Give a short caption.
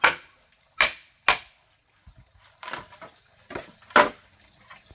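Machete chopping and trimming green bamboo poles: about twenty sharp knocks at irregular intervals, some with a brief ring after the strike.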